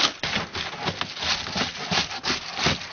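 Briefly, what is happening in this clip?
Crinkling and rustling of foil bubble-insulation window panels and bedding being handled in a minivan's cabin, with many light knocks and taps as the covers are fitted.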